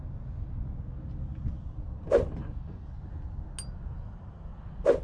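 Two heavy thumps about two and a half seconds apart as someone climbs up into a semi truck's cab, with a small metallic clink between them. A steady low rumble runs underneath.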